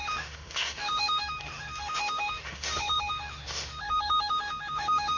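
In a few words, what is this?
wire locator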